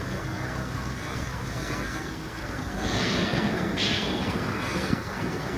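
Steady low background hum with a rushing noise, as of machinery running, and a few faint swishes and scuffs about halfway through.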